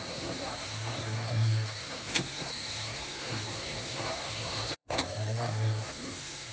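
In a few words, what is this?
toy motor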